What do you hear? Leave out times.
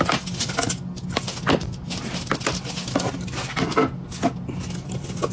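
Pieces of a wooden cabinet door being set down and knocked together on a metal saw table, giving irregular sharp knocks and clacks. A steady low hum runs underneath.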